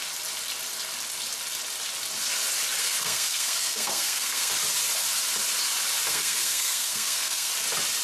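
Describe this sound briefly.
Chicken karahi sizzling steadily in a gravy in a nonstick wok.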